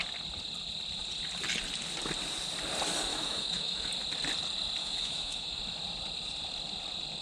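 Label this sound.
cricket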